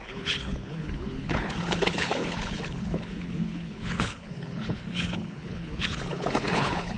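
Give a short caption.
A hooked fish thrashing at the surface beside a small boat, in several bursts of splashing with a few sharper slaps. A steady low hum from the boat's electric trolling motor runs underneath.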